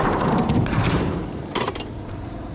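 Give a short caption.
Standing seam metal roofing panel being worked by hand with tin snips: irregular sharp clicks and metal clanks.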